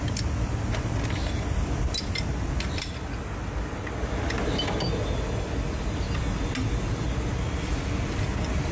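Socket and steel breaker bar clinking on cylinder-head bolts as they are fitted and turned the final 90-degree angle step of head-bolt tightening: about nine short, sharp metal clicks at uneven intervals, the loudest about halfway through, over a steady low rumble.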